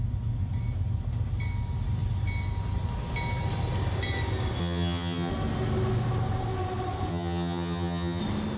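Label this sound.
freight train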